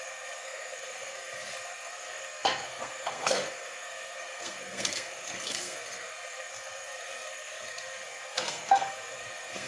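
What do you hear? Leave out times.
Hand dishwashing at a kitchen sink: tap water running steadily, with pans, a lid and cutlery knocking and clinking now and then as they are scrubbed and rinsed.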